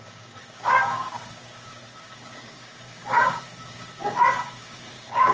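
A dog barking faintly in the background, four short barks a second or so apart.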